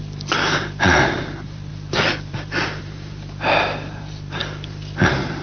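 A man's laboured, gasping breaths, about six of them in uneven succession, the loudest a little over half a second in: the ragged breathing of a beaten, bleeding man struggling for air.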